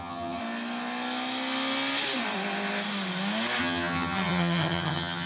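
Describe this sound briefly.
A slalom race car's engine being driven hard, revs climbing and dropping again and again as it accelerates, shifts and lifts off between the cones.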